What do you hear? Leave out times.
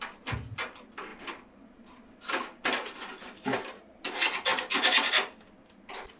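Hand work on a copper pan during tinning: irregular rubbing and scraping on the metal, broken by scattered clicks and knocks.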